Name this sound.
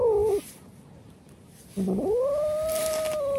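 cat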